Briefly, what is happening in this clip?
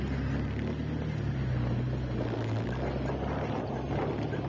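Road traffic heard close behind a city bus.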